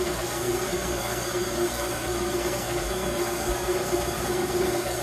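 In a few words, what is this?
stand mixer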